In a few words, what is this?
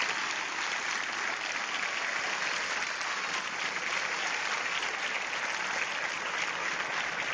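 crowd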